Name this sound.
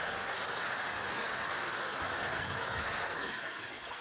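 waterfall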